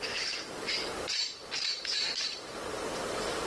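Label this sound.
camera lens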